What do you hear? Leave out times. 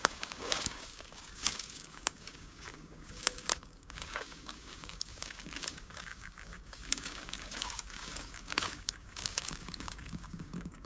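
Footsteps crunching through dry grass, reeds and sticks: irregular crackling and snapping.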